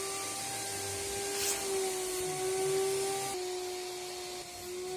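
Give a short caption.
Wet vacuum running continuously while its upholstery nozzle sucks shampoo foam out of a fabric sofa cushion.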